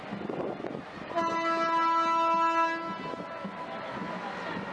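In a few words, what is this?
ship horn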